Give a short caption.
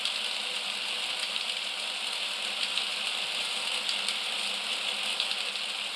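Motorised Mould King 11012 brick-built roller coaster running: its electric motor and drive keep up a steady mechanical whirr and rattle.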